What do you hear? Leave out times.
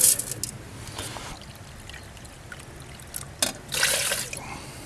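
Liquid poured from a metal flask into a small cooking pot, in a few separate pours.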